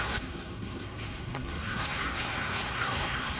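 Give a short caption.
120-grit sandpaper scuffing the glue side of a leather cue tip in a circular motion to roughen it for glue.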